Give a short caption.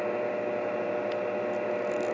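Xiegu G90 HF transceiver on upper sideband giving out steady band-noise hiss through its speaker, with a few faint steady tones under it, as it is tuned across an empty stretch of the 10 m band.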